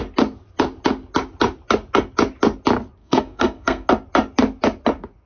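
A hammer striking rapidly and steadily, about four blows a second with brief breaks, as leather is hammered into place in the shank area of a boot's sole; the blows stop shortly before the end.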